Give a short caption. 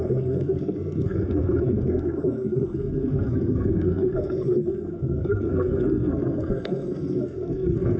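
Steady, muffled underwater rumble of moving water heard through a submerged camera, with gurgling from a diver's rising bubbles.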